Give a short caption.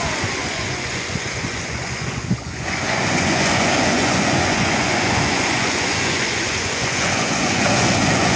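Small sea waves breaking on a sandy shore and washing up the beach.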